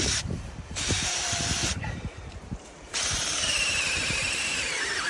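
Power drill boring into a tree trunk to tap it for sap, running in bursts and cutting out twice briefly.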